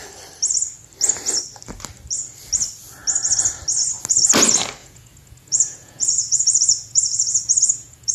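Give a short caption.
Rapid runs of short, high-pitched, bird-like chirps, many in quick succession.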